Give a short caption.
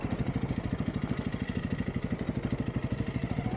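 Honda CRF300L's single-cylinder four-stroke engine running on the move.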